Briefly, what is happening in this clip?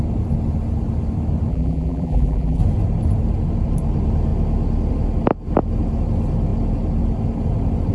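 Route bus engine and road noise heard from inside the cabin: a steady low rumble with a constant hum.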